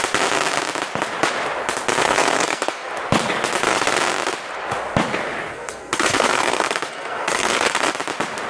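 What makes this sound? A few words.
firework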